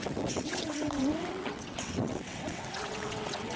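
A metal detector's audio tone wavering up and down in pitch, over short clicks and scrapes of a long-handled metal scoop digging in wet beach sand.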